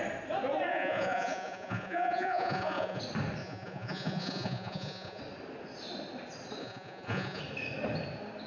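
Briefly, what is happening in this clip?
Basketball bouncing on a gym floor as it is dribbled, with shouting voices from players and the bench in between, echoing in a large hall.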